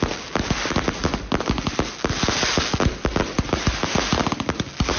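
Fireworks battery firing a rapid, irregular string of shots and bursting bangs, several a second.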